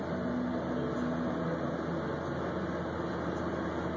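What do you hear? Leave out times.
Snowcat diesel engine running steadily, a constant drone with a low hum.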